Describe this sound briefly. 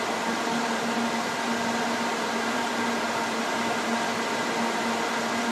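Running laboratory equipment: a steady whir and hum with several fixed tones over a constant hiss, unchanging throughout.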